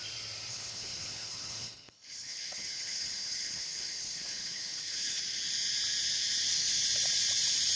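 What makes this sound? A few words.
insects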